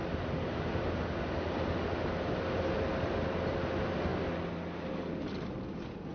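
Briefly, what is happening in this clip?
Four-wheel drive vehicle crawling over a rough, rutted bush track: engine running with a steady drone under a broad rushing noise of tyres and suspension working over the ground.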